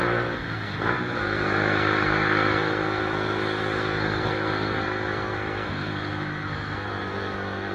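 Motorcycle engine running under way, its note dipping sharply and climbing back about a second in, then holding steady with another small change near the end.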